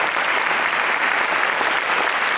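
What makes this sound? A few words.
applause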